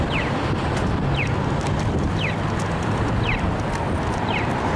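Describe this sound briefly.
Wind buffeting the microphone of a camera carried on a moving bicycle, mixed with car traffic noise at a busy intersection.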